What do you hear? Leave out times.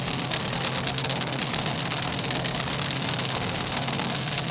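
Top Alcohol Dragster's methanol-burning V8 idling steadily, a loud, even low-pitched drone that holds one pitch throughout.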